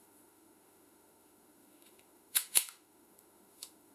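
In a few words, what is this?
wire stripper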